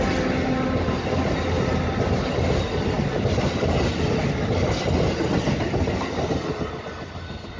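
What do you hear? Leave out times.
Amtrak passenger train at a grade crossing: the crossing bells ring steadily.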